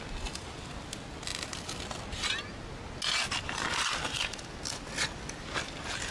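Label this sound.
creek water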